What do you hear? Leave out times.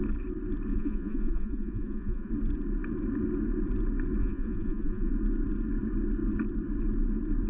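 Steady wind rush and tyre-on-asphalt noise picked up by a camera mounted on the handlebars of a moving bicycle. The noise is loud and even throughout, with no breaks.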